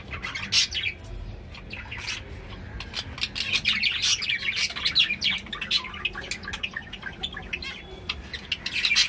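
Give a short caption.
Caged budgerigars chattering: a dense, continuous twittering of short chirps and squawks.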